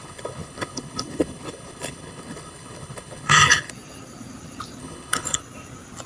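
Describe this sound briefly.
Metal fork and spoon clinking against plates of food.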